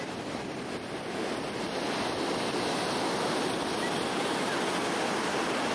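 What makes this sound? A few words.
ocean surf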